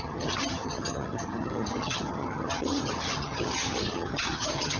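Screwdriver driving a screw into a metal monitor stand: scattered small clicks and ticks as the screw is turned.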